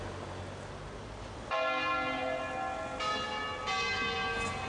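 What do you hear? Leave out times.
Manually rung six-bell church peal in C.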